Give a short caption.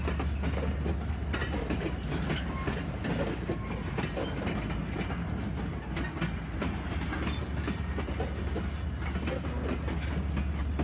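Freight train oil tank wagons rolling past close by.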